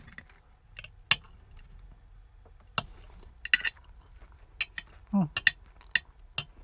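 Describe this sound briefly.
A spoon clicking and scraping against a food container while eating, in scattered sharp clinks.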